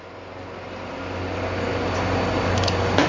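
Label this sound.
background rumble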